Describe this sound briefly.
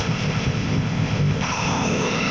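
Race pickup truck's engine heard from inside the cockpit at racing speed.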